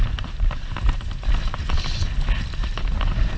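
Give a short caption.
Mountain bike riding over a rough, muddy track: wind rumbling on the microphone.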